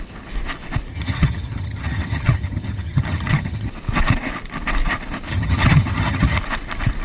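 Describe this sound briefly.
Footsteps through brush and leaf litter.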